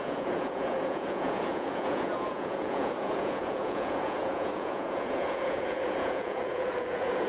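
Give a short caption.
Metrowagonmash 81-717.6/714.6 metro train running through a tunnel, heard from inside the car: a steady rumble of wheels on the rails with a whine from the traction motors.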